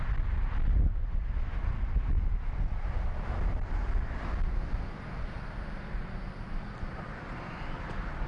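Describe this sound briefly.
Outdoor road ambience: a heavy low rumble of passing traffic and wind that swells and fades.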